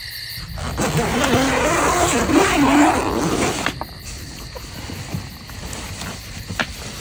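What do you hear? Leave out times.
Outdoor night ambience of insects chirping steadily.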